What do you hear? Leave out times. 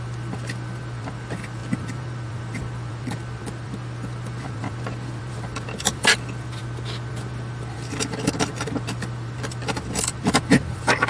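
Irregular clicks, clinks and scrapes of hand tools and small metal parts being handled while a screwdriver undoes the retaining screws of illuminated push-button switch modules and the modules are worked out of an aluminium front panel.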